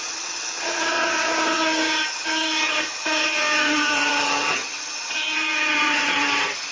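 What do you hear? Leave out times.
High-speed rotary tool fitted with a small side-cutter bit, whining as it cuts at a small rivet on the helmet, its pitch sagging several times as the bit bites under load.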